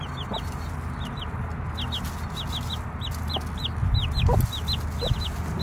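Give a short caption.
Six-day-old chicks peeping in quick runs of short, high, falling notes, over a mother hen's low, steady clucking. A few short rustling sounds break in now and then.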